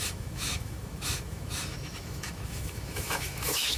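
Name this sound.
marker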